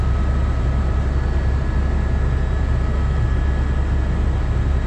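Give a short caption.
Helicopter in steady cruise flight heard from inside the cabin: a loud, even rotor and engine drone, deep and unbroken, with a faint steady whine above it.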